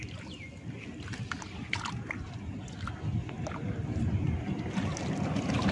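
Hands sloshing and splashing through shallow muddy water among grass, with scattered small splashes and drips, growing louder toward the end.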